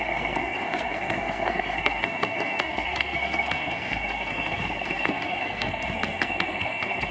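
A fork clicking and scraping against a paper plate in quick, uneven taps as eggs are beaten, over a steady hiss from a lit propane camp stove burner heating a pan of oil.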